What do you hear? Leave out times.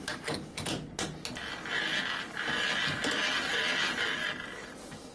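Cobbler's sole machine working its toothed feed wheel along the edge of a new leather shoe sole, running unevenly with bursts of quick clicking.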